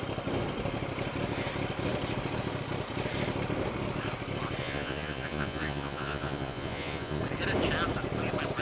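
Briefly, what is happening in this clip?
A few thumps and rustles.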